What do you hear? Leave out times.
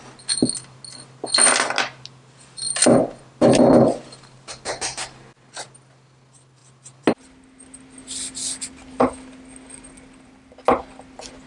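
Small steel parts clicking and clinking on a wooden bench as a chainsaw piston is taken apart: the wrist pin and the loose needle rollers from its needle bearings are being handled. Irregular light clicks.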